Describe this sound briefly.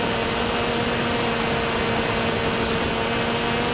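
Electric motor and propeller of a C1 Chaser FPV model plane in flight, heard from its onboard camera: a steady hum with a high whine over air noise.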